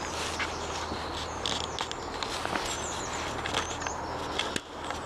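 Footsteps and rustling on grass and fallen leaves in a quiet field, with faint high chirps a little past the middle and a single sharp click near the end.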